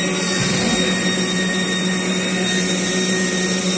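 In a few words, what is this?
forming machine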